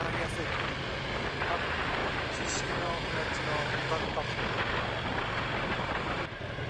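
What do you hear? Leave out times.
Ducati Panigale V2's 955 cc L-twin engine running steadily at modest revs in town riding, the new engine being run in, buried under heavy wind noise on the microphone.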